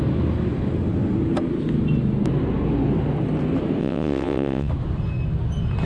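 Steady low rumble of road traffic, vehicle engines running close by.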